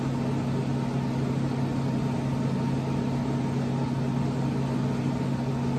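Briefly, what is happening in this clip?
King Canada KC20VS bench mill running steadily with an even hum while spot-drilling hole centres.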